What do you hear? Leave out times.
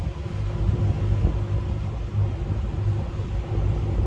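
A boat's engine running under way: a steady low rumble with a hum.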